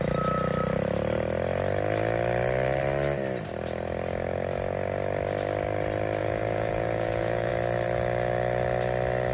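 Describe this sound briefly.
Vehicle engine pulling under load.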